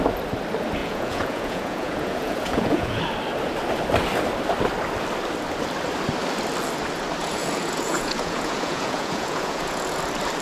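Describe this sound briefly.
River current rushing steadily around a wading angler, with a few short knocks and low rumbles on the chest-mounted camera.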